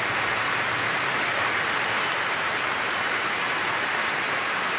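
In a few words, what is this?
crowd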